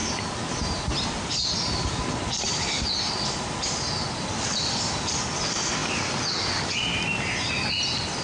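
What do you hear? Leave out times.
Hawaiian forest songbirds calling: a dense, continuous run of short high chirps and brief trills, several birds overlapping.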